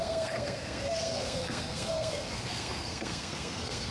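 A dove cooing: three slightly falling coos in the first two and a half seconds, over a steady high-pitched background buzz.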